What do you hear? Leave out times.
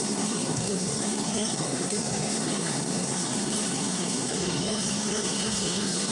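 A fishing boat's engine machinery running steadily: a low, even hum with a high hiss above it.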